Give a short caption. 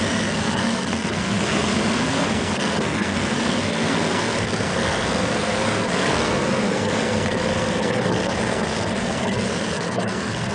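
Several demolition-derby car engines running together, with revs rising and falling now and then.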